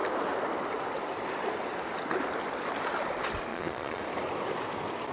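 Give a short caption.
Sea water washing and rushing over shoreline rocks, a steady noise with a few faint clicks.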